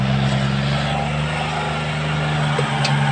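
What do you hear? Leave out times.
Kubota L4018 tractor's diesel engine running at a steady working speed while pulling a rear rotary tiller through soil and stubble.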